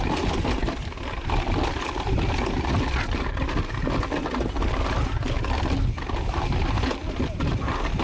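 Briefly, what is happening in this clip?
2022 Pivot Firebird mountain bike running fast down a rocky trail: tyres crunching over loose rock and gravel, with a constant irregular clatter and rattle of the bike over the jolts, and rushing noise over the microphone.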